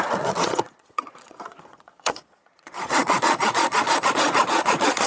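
Folding pruning saw cutting through a dry dead branch with rapid back-and-forth strokes. It pauses about half a second in, with a single sharp click during the pause, then saws on from about two and a half seconds in.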